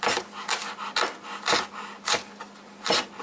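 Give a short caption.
Chef's knife chopping wild onions on a plastic cutting board.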